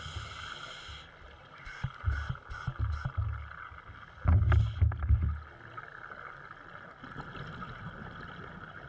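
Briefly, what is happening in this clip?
Scuba diver breathing through a regulator, heard underwater.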